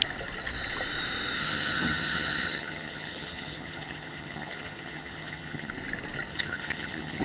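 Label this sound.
scuba bubbles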